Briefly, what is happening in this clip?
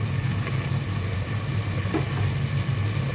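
A spatula stirring and scraping minced meat and potato frying in an aluminium pressure-cooker pot, the mince sizzling, with scattered knocks of the spatula against the pot. A steady low hum runs underneath.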